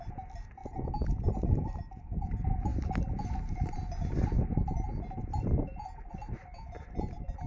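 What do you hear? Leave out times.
A flock of Merinolandschaf sheep on pasture, with sheep sounds over a heavy low rumble on the microphone.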